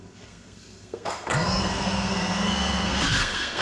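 Brushless motors and ducted propellers of a GEPRC Cinelog35 6S FPV cinewhoop: after a click about a second in, the motors spin up to a steady idle whine when armed on the floor. Near the end the throttle is punched, the pitch rising sharply, dipping and rising again as the drone lifts off.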